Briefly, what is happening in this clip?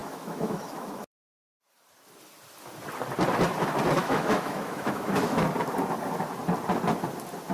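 Thunderstorm: steady heavy rain.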